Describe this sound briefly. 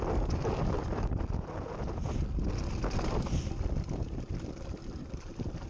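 Mountain bike riding over a dry dirt trail: wind buffeting the camera microphone, with tyres on loose dirt and frequent knocks and rattles from the bike over bumps.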